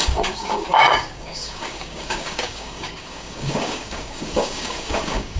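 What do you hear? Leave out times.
Clatter of a glass mixing bowl, glass baking dish and rubber spatula as cornbread batter is scraped and tipped out.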